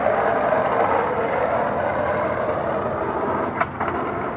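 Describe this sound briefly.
Skis sliding and scraping over packed snow, with wind on the microphone, growing quieter as the skier slows to a stop.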